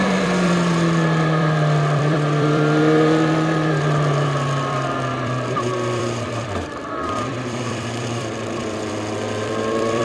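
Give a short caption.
Yamaha FZ6 Fazer S2's inline-four engine running under way, its note sinking slowly in pitch.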